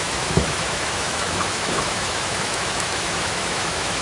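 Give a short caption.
Heavy typhoon rain falling steadily on a lawn and garden: an even hiss with a few faint drop taps.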